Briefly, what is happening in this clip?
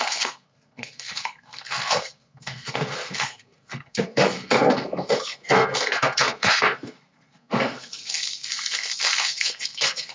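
Foil wrappers of 2019-20 Upper Deck hockey card packs crinkling and tearing as the packs are ripped open by hand.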